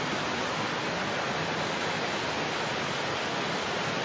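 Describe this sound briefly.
Kushiyara river floodwater rushing fast through a breach in its embankment: a steady, even roar of turbulent water.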